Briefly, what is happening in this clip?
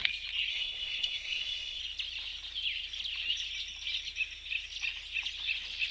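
Many wild birds singing and calling together, overlapping chirps and songs.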